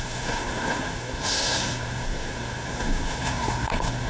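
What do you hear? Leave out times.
Handling noise from a handheld camera carried through a room.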